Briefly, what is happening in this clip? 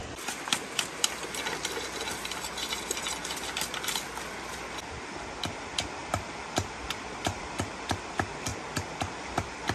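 Large knife chopping at a bamboo stick laid against a log, shaping it into a skewer: first a quick flurry of knocks.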